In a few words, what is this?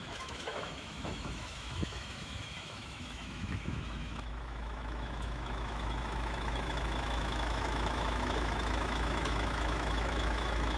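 RC truck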